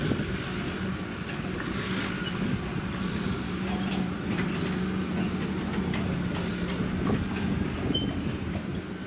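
John Deere tractor engine running steadily as it pulls a large silage trailer past, with scattered clanks and rattles from the trailer over rough field ground.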